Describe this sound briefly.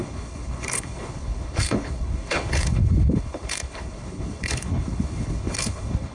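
Hand socket ratchet on a 24 mm socket clicking as its handle is swung back between strokes, tightening the engine's oil filter housing cap.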